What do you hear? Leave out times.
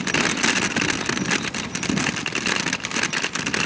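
Kick scooter rolling along a dirt path: steady wheel noise with a dense, gritty crackle and rattle.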